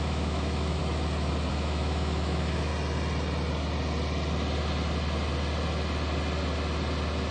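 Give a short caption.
New tractor's engine running steadily under load as it pulls a tined tillage implement through the soil during its running-in. The engine note holds an even pitch and level, with no revving or gear changes.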